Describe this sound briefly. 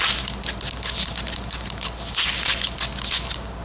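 Several pen-like marking sticks taped to the fingers of a hand scratching and tapping rapidly over paper.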